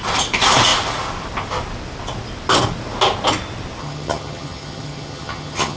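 Irregular clicks and knocks of timber frame struts being handled and fitted together by hand, with the sharpest knocks about a half and two and a half seconds in.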